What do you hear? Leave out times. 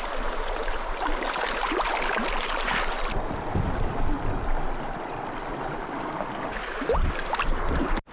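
Shallow creek water running over gravel.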